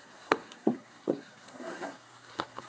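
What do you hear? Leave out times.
Kittens eating and pawing at a plastic food tray: irregular small clicks, taps and scrapes.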